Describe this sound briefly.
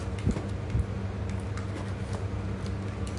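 Hands unpacking a cardboard parcel: scattered taps, scrapes and tape being picked and pulled at the box.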